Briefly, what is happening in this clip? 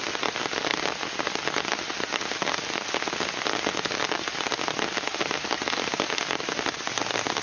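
Steady rain falling on palm fronds and foliage: an even, dense patter of drops.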